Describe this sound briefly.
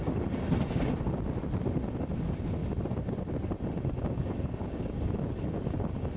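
A DB n-Wagen passenger coach rolling along the track, heard from an open window: wheels clattering over rail joints and points.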